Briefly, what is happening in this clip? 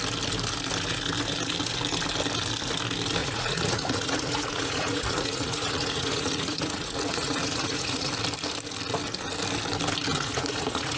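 Water running into the tub of a top-loading washing machine while curtains are pushed down into the soapy water.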